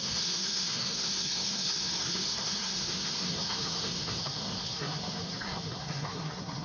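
Steam hissing steadily out of an aluminium pressure cooker's vent as its whistle weight is held up to release the pressure by hand. The hiss fades over the last few seconds, with small crackling clicks coming through.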